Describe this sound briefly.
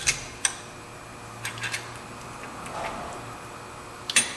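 Irregular metallic clicks and clinks as a wrench and a new serpentine belt are worked onto the accessory-drive pulleys and tensioner of the engine.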